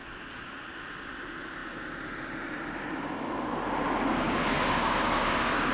Soundscapes > Nature
Single car driving past, moderate speed, recorded near the roadside.
car, drive, passing, road, street, traffic, transport, vehicle